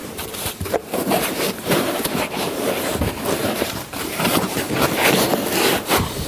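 Foam packing blocks rubbing and squeaking as they are pushed into a foam-lined cardboard box, with irregular scuffs and small knocks throughout.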